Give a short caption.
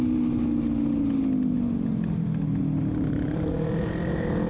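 Quad bike (ATV) engine running under way, its pitch climbing and dropping several times as it accelerates and eases off.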